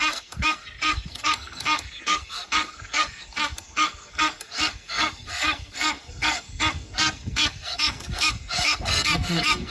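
A duck quacking over and over in a steady run of short calls, about two to three a second.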